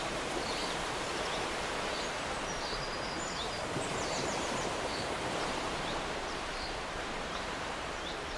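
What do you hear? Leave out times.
Steady noise of surf and wind on a beach.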